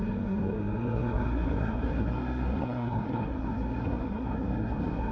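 Polaris General XP4 UTV's 999 cc twin-cylinder engine and belt drive running at a steady speed while driving on the trail. There is a thin steady whine above the engine note.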